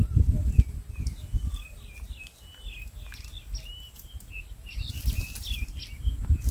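Small birds chirping, a quick run of short high notes, faint over bouts of low rumbling noise.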